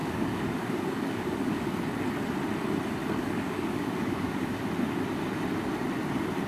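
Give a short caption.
Shallow rocky stream rushing over stones, a steady, even water noise.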